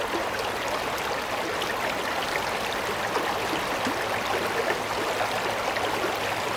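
Shallow stream running fast over rocks: a steady rushing babble with many small splashes, fading in at the start.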